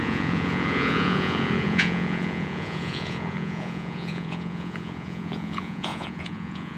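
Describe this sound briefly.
Road traffic passing close by.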